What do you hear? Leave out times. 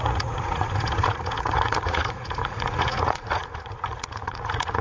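Mountain bike rolling over a loose, rocky gravel trail: a constant rattling and clicking from the bike and its tyres on the stones, over a steady low rumble.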